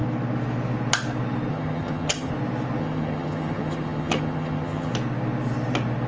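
Five sharp plastic clicks as a Sigma 10-20mm wide-angle lens and its petal hood are handled, the loudest about two seconds in, over a steady low hum.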